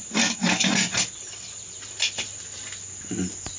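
Clanking of an aluminium pressure cooker's lid and handle as it is closed and locked, several sharp metal clanks about half a second to a second in, over steady cricket chirring. A click follows, then two softer knocks near the end.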